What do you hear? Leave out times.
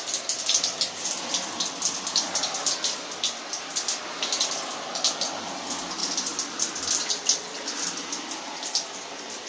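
Water spraying steadily onto a hanging down jacket, pattering and splashing on its waterproof shell, with many sharp droplet ticks.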